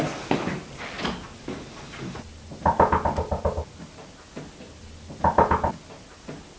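Muffled knocks and thumps, with two short bursts of rapid rattling about three seconds and five and a half seconds in.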